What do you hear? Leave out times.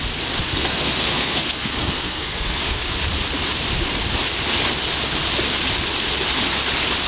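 Large whirlpool over a lock's underwater filling intake, water rushing and churning steadily into the vortex as the lock chamber fills. Wind rumbles on the microphone.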